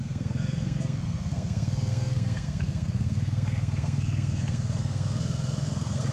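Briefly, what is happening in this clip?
A steady, low engine drone, like a motor vehicle running nearby.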